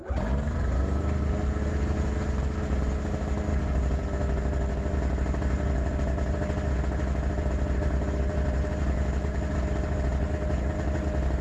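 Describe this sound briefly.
2002 Arctic Cat ZR 600 EFI snowmobile's two-stroke twin starting: a short burst.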